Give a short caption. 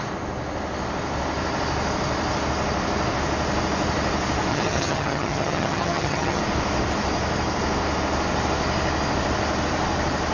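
Diesel engine of a DAF MB 200 city bus with a manual Wilson gearbox, running under way.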